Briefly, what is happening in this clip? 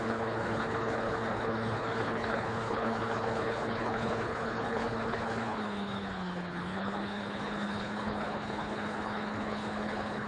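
Motor and propeller of an RC FPV plane in flight: a steady propeller drone over a rush of wind noise.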